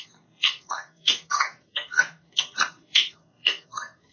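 Close-miked chewing of crispy fried food, a steady run of wet crunches about three a second.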